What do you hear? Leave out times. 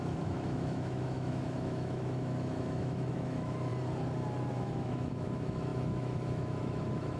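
Boat's 455 Rocket V8 inboard engine running steadily at constant speed over a steady hiss.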